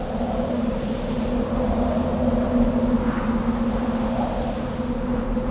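A low, steady droning hum on two unchanging tones over a faint rumble, with faint swells of soft noise above it: a sustained ambient drone on the film's soundtrack.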